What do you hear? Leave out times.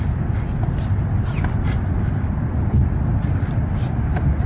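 A 1/18-scale RC rock crawler climbing over rocks: many light clicks and scrapes of its tyres and body on stone, with a few sharper knocks, over a steady low rumble.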